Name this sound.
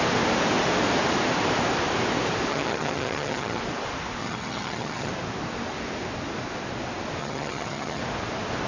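wind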